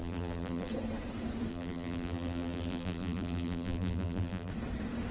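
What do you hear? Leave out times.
Double-stack intermodal freight cars rolling over a railroad bridge: a steady rumble of steel wheels on rail with rhythmic clickety-clack.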